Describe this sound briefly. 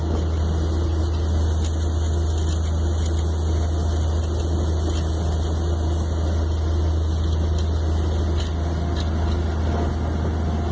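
Party boat's engines running steadily under way, a low drone, over the rush of the churning wake.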